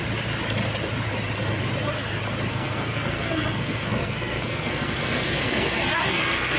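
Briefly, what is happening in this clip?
A vehicle's engine hums steadily, with tyre and wind noise, while riding along a rough, broken road.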